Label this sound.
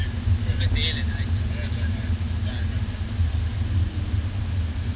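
car engine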